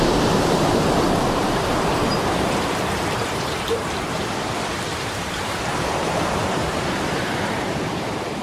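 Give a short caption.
A heavy torrent of water pouring down and splashing over a room, like a cloudburst indoors.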